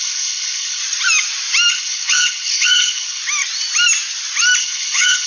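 Green-barred woodpecker calling: a series of about eight short, rising-and-falling notes, roughly two a second, starting about a second in, over a steady background hiss.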